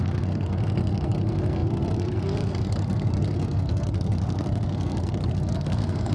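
Truck engine running loud and steady, with its pitch rising briefly about one and a half seconds in as it is revved.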